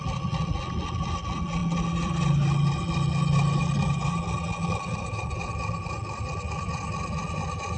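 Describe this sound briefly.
Small DC toy motor of a solar windmill kit whirring steadily as the solar panel drives it, spinning the plastic fan blades; a steady high whine with a lower hum that comes and goes.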